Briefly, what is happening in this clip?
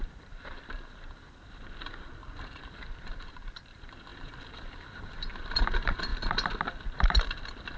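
Mountain bike riding fast down a dirt singletrack: a low rumble of tyres on dirt with a light rattle from the bike.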